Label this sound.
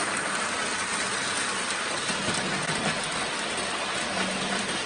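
model train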